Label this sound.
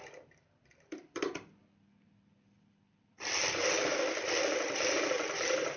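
sewing machine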